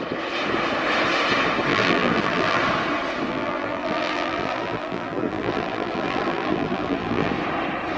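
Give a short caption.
Jet engine noise from an Airbus A350-900's Rolls-Royce Trent XWB turbofans as the airliner rolls along the runway, a continuous rush with a whining tone that eases a little as the aircraft moves away.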